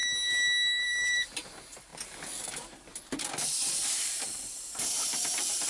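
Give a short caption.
Truck diesel engine idling.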